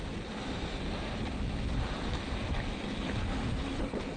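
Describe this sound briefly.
Mountain bike rolling fast over a sandy, gravelly dirt trail.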